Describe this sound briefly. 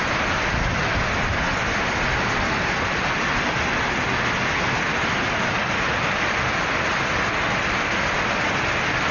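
Steady rush of storm runoff pouring in a sheet over the broken edge of a collapsed road.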